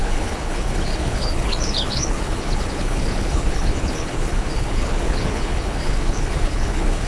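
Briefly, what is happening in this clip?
Birds chirping and calling at dawn, short high notes coming in scattered clusters, over a steady low rumble of outdoor ambience.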